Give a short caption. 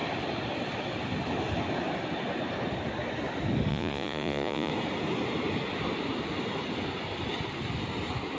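Surf washing onto a sandy beach, a steady rush of small breaking waves.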